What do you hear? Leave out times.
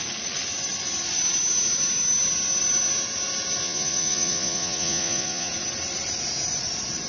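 Electric 450-size RC helicopter in flight: a steady high motor whine over the whoosh of the spinning rotor blades, swelling and easing a little as the helicopter moves about.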